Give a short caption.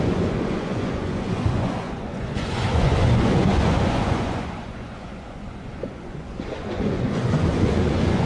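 Ocean waves.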